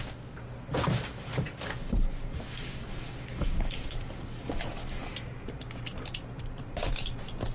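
Handling of a cardboard trading-card box: a few sharp knocks as it is set down and handled on the table, then a stretch of scraping and cutting near the end as a box cutter is worked along its seal.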